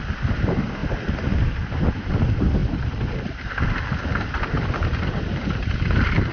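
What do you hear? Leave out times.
Wind buffeting the microphone, a loud, uneven low noise that swells and drops in gusts.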